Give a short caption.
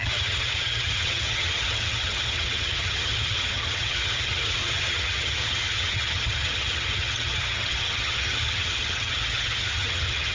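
Steady hiss and low rumble of an indoor swimming pool hall.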